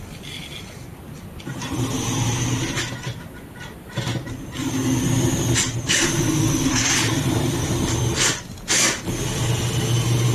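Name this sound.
robot motors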